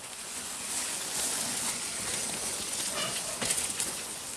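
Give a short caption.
Mountain bikes riding past on a muddy dirt trail: the rolling noise of the tyres on soil and leaves swells up and fades away, with a few sharp clicks and rattles from the bikes as they go by.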